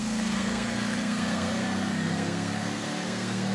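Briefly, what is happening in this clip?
Twin-turbocharged 5.0 L V8 of a 2017 Ford Mustang GT run hard through several full-throttle pulls. The engine note climbs in pitch and drops back between them.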